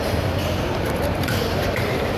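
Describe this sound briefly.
Large knife knocking and chopping against a cutting board while cutting through a whole ruby fish's head and gills: about eight sharp knocks at uneven intervals, some with a short ring.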